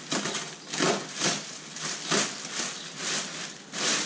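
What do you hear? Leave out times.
Clear plastic wrap crinkling and rustling in irregular bursts as it is pulled away by hand.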